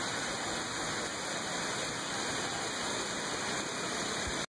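Heavy monsoon rain pouring steadily: a dense, even hiss that cuts out for a moment near the end.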